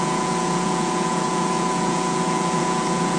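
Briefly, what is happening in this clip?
Steady electrical hum made of several held tones over a faint hiss.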